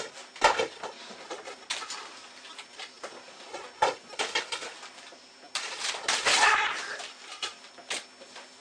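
Knocks and clattering clicks from a computer keyboard being hit, with a shrill, strained yelling voice for about a second and a half past the middle.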